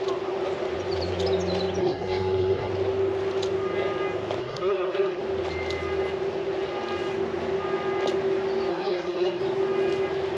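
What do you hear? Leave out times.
A steady hum held at one pitch, over outdoor background noise with scattered faint clicks and short faint higher tones.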